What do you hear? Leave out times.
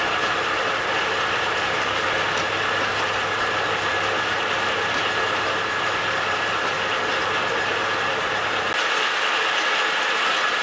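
Antique circular sawmill running steadily, its large saw blade spinning free between cuts while the log is set on the carriage.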